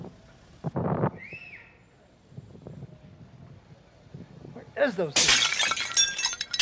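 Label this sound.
plastic bags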